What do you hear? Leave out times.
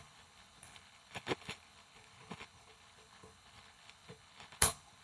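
K'nex plastic rods and connectors clicking as they are snapped together by hand.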